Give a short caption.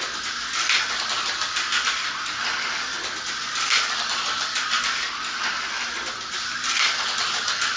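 Tyco HO slot car running laps on plastic track: a steady high whir from its small motor and pickups.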